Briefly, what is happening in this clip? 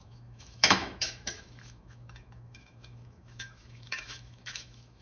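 Scattered clinks and knocks of metal parts as an aluminium transmission valve body is handled on a steel workbench and its valves and springs are pried out and set down.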